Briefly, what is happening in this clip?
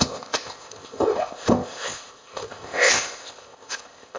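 A cardboard golf-iron box being handled and shifted on a table: rustling and scraping with three sharp knocks.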